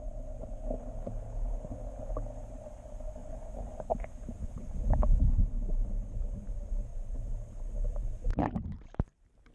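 Muffled underwater sound picked up by a camera held beneath the lake surface: a steady low rumble of water moving against the camera housing, with a faint hum and scattered small clicks and knocks. It cuts off abruptly near the end.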